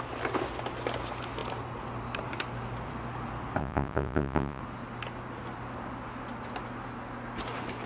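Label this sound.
door knock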